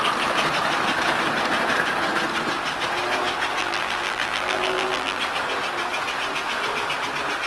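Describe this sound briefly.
American Flyer model train running past on its track with a rapid, even clicking.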